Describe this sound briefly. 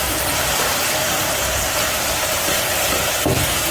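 Chicken frying in oil with garlic and onion in a pan over a low flame.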